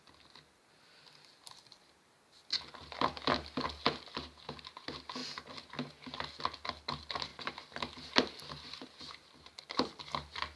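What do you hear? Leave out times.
Slime mixture being stirred in a plastic bowl as acetone activator is worked in.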